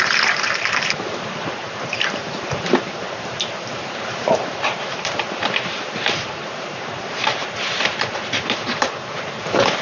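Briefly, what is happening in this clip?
Hot coffee poured from a camping coffee press into a steel mug, in two pours whose splashing rises in pitch as the vessel fills. Faint scattered ticks follow.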